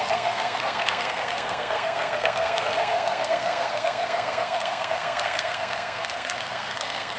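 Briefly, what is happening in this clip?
Model-railway freight cars rolling past on the track.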